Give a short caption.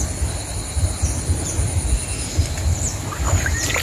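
River-bank ambience: a steady low rumble under a high-pitched buzz that stops and starts, with scattered bird chirps.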